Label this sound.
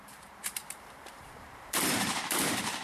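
shotgun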